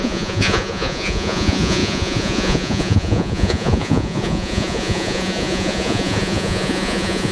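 Strong storm wind from a waterspout buffeting the microphone, a loud, steady low rushing rumble, with a couple of short clatters about a second and about three and a half seconds in.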